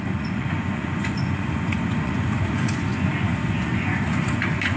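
Steady low rumbling room noise of a busy control room, with a few faint clicks near the end.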